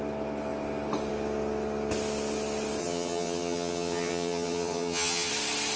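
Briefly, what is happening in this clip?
Henkelman Falcon 80 chamber vacuum packer running a cycle.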